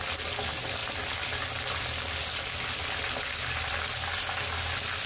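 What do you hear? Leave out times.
Breaded chicken rolls deep-frying in hot oil: a steady sizzling hiss with fine, continuous crackling.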